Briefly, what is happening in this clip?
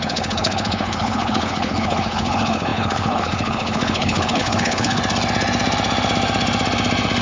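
Single-cylinder diesel engine of a two-wheel tractor running steadily under load while working a flooded rice paddy, with a knocking diesel clatter.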